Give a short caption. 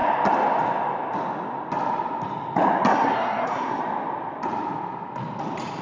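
Racquetball rally: the rubber ball cracks off racquets, walls and floor again and again, each hit ringing and echoing around the enclosed court.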